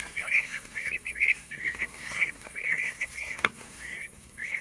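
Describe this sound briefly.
Young Indian Runner ducks in a small flock, peeping continuously.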